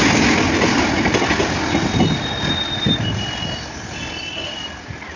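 Freight train of railway tank wagons rolling past, wheels clattering and knocking over the rail joints. The sound fades steadily as the last wagons and the brake van pass and draw away.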